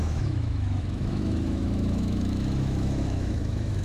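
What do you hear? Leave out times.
Kawasaki Brute Force 750 ATV's V-twin engine running under the rider, its pitch rising and falling again and again as the throttle is opened and eased over rough offroad ground.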